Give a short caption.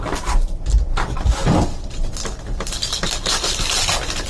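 A Crown Royale hockey card box being handled and opened: a string of knocks and taps.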